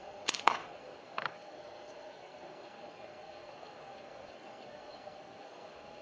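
A slingshot shot, most likely the Red Scorpion: a sharp crack as the bands are released, a second crack a fraction of a second later, then a fainter knock about a second in. A steady hum sits underneath throughout.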